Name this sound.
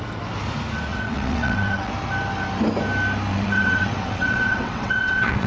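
dump truck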